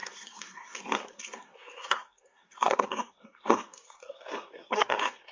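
Reshaped ice coated in matcha powder being crunched and chewed with a full mouth: wet, irregular crunches that grow louder about halfway through.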